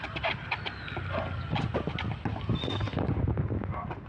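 Basketball dribbled hard on a concrete road, sharp bounces at uneven intervals of roughly half a second, mixed with the players' sneakers scuffing on the pavement.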